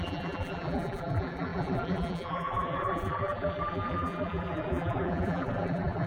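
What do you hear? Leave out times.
Tram in motion heard from on board: a steady rumble of wheels on rails.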